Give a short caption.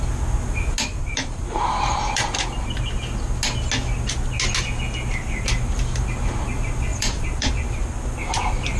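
Click-type torque wrench ratcheting and clicking as the connecting-rod cap bolts are tightened to final torque: scattered sharp metallic clicks at an irregular pace, some coming in quick little runs.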